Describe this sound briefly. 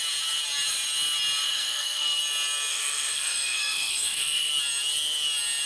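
Electric angle grinder with a toothed saw disc starting up and cutting into the skull of a beef head.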